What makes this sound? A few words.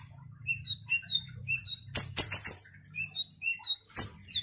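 sunbird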